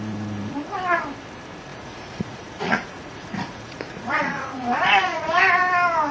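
Domestic cat yowling in protest while held and tickled under a blanket: a few short cries, then a long wavering yowl that rises and falls over the last two seconds.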